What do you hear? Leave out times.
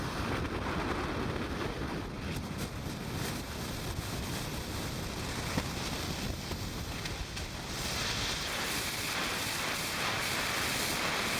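Wind rushing over the microphone of a camera on a moving motorcycle, a steady roar of wind and road noise that swells and eases several times.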